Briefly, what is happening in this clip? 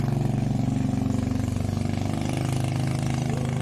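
Motorboat engine running steadily at speed, fading as the boat moves away.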